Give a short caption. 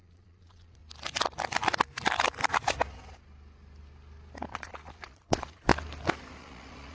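Car tyre rolling slowly over objects on asphalt and crushing them: a low steady engine and tyre rumble with scattered sharp cracks and crunches of plastic and packaging giving way.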